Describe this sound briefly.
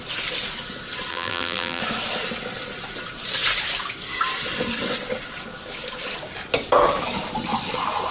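Water running and splashing steadily into standing water, bubbling at the surface.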